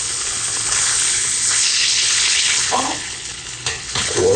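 A dry-aged ribeye sizzling in hot fat in a cast iron skillet while it is basted with a spoon. The sizzle eases a little before four seconds in, with a single click as the steak is turned. A brief pitched, voice-like sound comes near the end.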